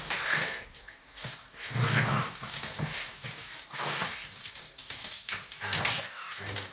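A puppy and a small dog play-fighting, with short low growls several times, the loudest about one and a half seconds in.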